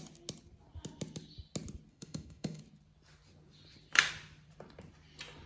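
Small quick clicks and taps of a spoon while garlic powder is spooned out, with one louder tap or scrape about three and a half seconds in.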